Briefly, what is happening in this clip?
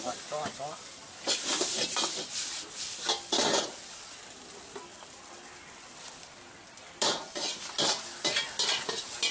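Long metal ladle scraping and clanking against an iron wok as noodles are stir-fried, over the sizzle of frying.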